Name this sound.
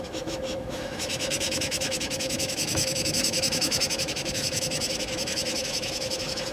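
marker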